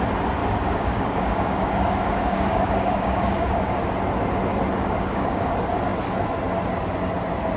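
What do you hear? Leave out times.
Tobu 50000-series electric train running through a tunnel, heard from inside the passenger car: a steady rumble of wheels on rail with a constant hum.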